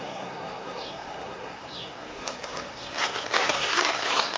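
Rustling and crinkling as the non-woven shopping bag and the plastic noodle packet inside it are handled, starting loudly about three seconds in. Before that, a few short bird chirps over a quiet hiss.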